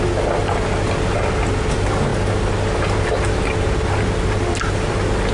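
A person chewing a mouthful of rice and spicy pork curry: soft, wet mouth clicks and smacks come every fraction of a second over a low steady hum. One sharper click comes a second before the end.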